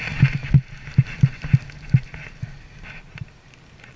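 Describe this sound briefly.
Skis running through deep powder snow: a steady hiss with a dense run of irregular thumps and knocks as the skis bounce through the turns.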